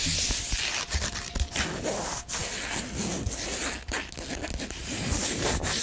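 Crisp crinkling and tearing-like handling noise full of tiny crackles, swelling near the end and stopping on a sharp click.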